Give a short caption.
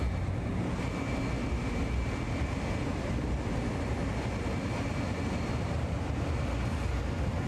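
Idling and slow-moving buses and car traffic: a steady low engine rumble with road noise.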